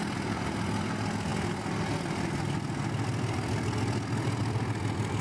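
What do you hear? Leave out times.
Narrow-gauge diesel locomotive engine working hard as it pulls a short passenger train up a steep grade, a loud, steady rumble.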